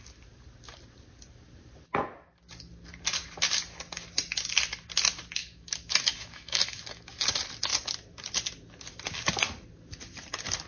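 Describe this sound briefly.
A spatula scraping and pressing thick raw chocolate cake mixture into a parchment-lined pan, with the parchment paper crinkling in a run of short scrapes.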